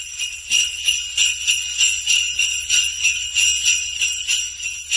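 Sleigh bells shaken in a steady rhythm, about three jingles a second.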